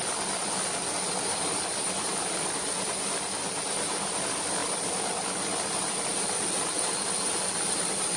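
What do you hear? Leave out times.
Steady, even aircraft engine and airflow noise, as heard from an aircraft in flight.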